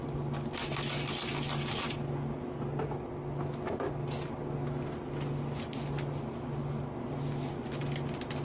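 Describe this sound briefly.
Hand-twisted pepper mill grinding peppercorns over a pot.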